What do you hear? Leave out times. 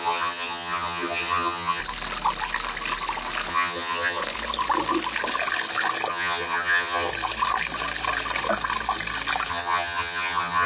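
Water trickling steadily into a pond, a dense patter of small splashes and drips.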